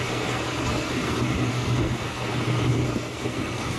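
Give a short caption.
Motorboat engine running and speeding up, with the rush of wake water and wind.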